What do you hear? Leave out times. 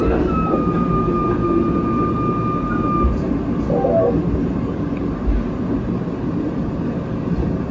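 Tobu 10050 series electric train pulling out of a station and gathering speed, heard from inside the cab: a steady rumble of running gear.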